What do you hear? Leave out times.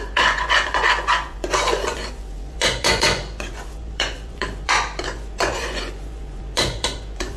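A metal spoon scraping and clinking against the inside of an aluminium pressure cooker as thick cooked broken-wheat kichadi is stirred. The strokes come in uneven runs with short pauses, with a few sharper knocks of metal on metal.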